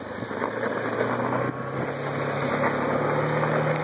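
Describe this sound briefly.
Drift trike rolling and sliding down an asphalt hill: a steady rushing of hard plastic wheels on the road, mixed with wind on the microphone.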